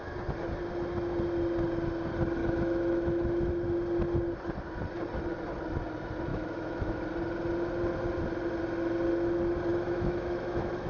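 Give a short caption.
Cruiser motorcycle's engine running steadily at road speed, mixed with wind and road noise. The engine note dips briefly a few times.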